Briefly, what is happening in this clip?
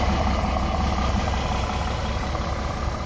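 DAF XF 480 tractor unit's PACCAR MX-13 inline-six diesel idling steadily, a low rumble that grows gradually a little quieter.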